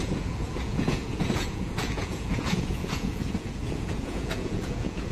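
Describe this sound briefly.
A passenger train running at speed: loud, steady rumble and rattle of wheels clattering over rail joints.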